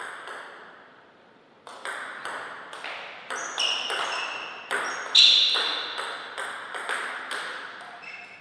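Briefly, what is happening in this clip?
Table tennis ball knocking on paddles and table.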